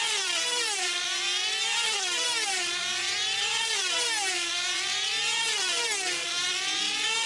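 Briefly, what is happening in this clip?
Control-line team-racing model aircraft engines running flat out, a high whine that rises and falls in pitch in a regular wave as the models circle the pilots lap after lap.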